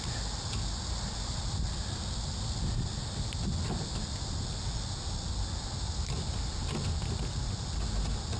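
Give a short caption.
Bicycle rolling along a concrete sidewalk, heard from a bike-mounted camera: a steady low rumble of wind and tyres, scattered light clicks and rattles from the bike and trailer over the pavement, and a steady high hiss.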